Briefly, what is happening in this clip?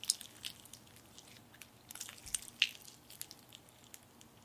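Sticky, glittery slime being stretched, squeezed and pressed between the hands, making small wet clicks, crackles and squelches.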